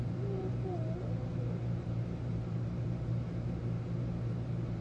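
A steady low mechanical hum, like a motor or fan running, with faint distant voices in the first second or so.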